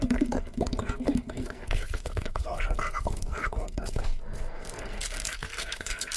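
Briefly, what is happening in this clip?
A tin can handled close to the microphones.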